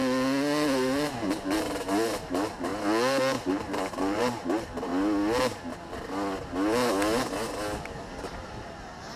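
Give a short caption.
Motocross dirt bike engine heard from the rider's helmet, revving hard and dropping back over and over as the rider accelerates, shifts and backs off. Its note sweeps up and down.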